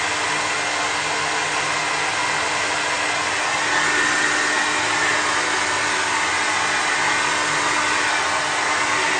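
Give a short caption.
Hand-held hair dryer running steadily, a constant rush of air with a steady hum beneath it.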